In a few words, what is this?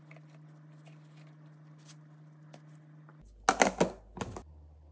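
handling noise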